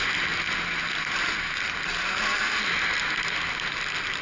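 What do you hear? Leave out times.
Quad bike (ATV) engine running and revving as it rides a muddy trail.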